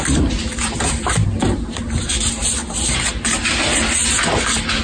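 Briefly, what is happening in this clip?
Loose paper notecards being leafed through by hand, the card stock rustling and flicking as each card is lifted.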